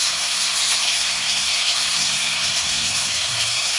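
Freshly cut potato sticks and kebabs frying in hot oil in pans, a steady sizzle, with a low hum coming in about one and a half seconds in.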